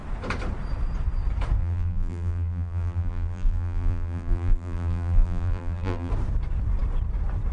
ostrava, lunapark IV, day after
Česko, European Union